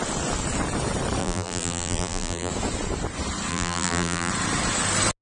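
Wind buffeting a phone's microphone in a loud, gusting rumble, mixed with traffic on the bridge roadway. It cuts off suddenly near the end.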